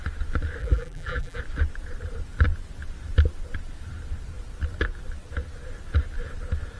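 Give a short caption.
Skis and poles working through deep snow, with irregular crunches and knocks over a steady low rumble on the microphone.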